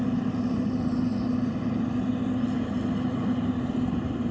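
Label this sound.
motor grader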